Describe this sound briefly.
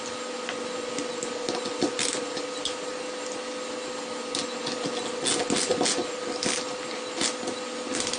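Small metal clicks and scrapes as nuts and a copper bus bar are handled and fitted onto supercapacitor terminals.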